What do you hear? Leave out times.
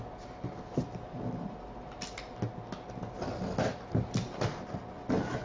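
A cardboard box being handled and opened by hand: a string of sharp knocks, taps and scrapes of cardboard.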